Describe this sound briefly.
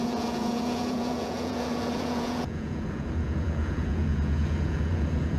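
Military landing hovercraft (an LCAC) running ashore: a steady mechanical hum with overtones over loud rushing noise from its engines, propellers and air cushion.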